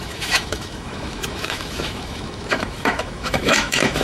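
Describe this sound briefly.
Plastic card sleeves and binder pocket pages crinkling and rustling as photocards are slid in, with irregular light clicks and taps.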